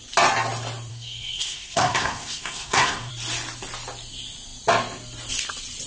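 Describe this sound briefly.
Roasted jackfruit seeds clinking one by one into a stainless steel bowl as their charred skins are rubbed off by hand.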